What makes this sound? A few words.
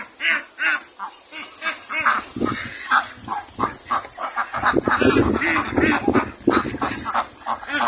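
duck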